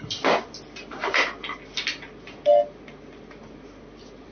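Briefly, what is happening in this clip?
Irregular light clacks and taps of small wooden tiles and a wooden box as monkeys handle them and knock them together.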